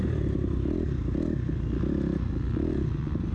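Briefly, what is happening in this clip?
Motocross bike's engine revving hard and easing off over and over as it is ridden around a dirt track, heard from on the bike.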